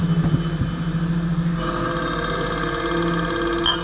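A steel ball hanging above a glass disc in a sound sculpture touches the glass, giving a buzzing ring made of several steady high tones from about halfway through. Under it runs a steady low humming drone from a resonating sound sculpture.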